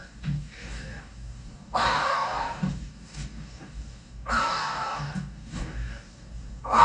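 A woman breathing hard during a core exercise: four loud, breathy puffs about every two and a half seconds, in time with her reps.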